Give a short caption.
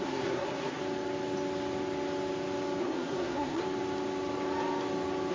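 Steady workshop hum: several unchanging tones over an even hiss, with a few faint sharp clicks as a ratchet strap and clamp are worked over the aluminium wing skin.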